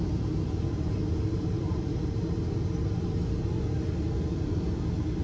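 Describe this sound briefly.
Steady drone of a Boeing 777's engines and airflow heard inside the passenger cabin, an even, deep rumble with no change in pitch.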